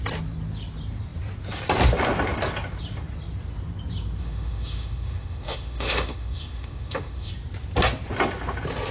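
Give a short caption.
Shovelfuls of earth landing in a grave onto the casket.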